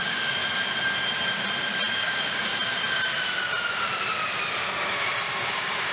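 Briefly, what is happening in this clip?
The A-10 Thunderbolt II's twin TF34 turbofan engines run with a high whine over a jet roar.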